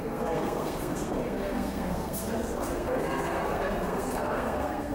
bochum, schauspielhaus, kassenfoyer
first theatre foyer with the cashpoint.
recorded june 23rd, 2008 before the evening show.
project: "hasenbrot - a private sound diary"
Bochum, Germany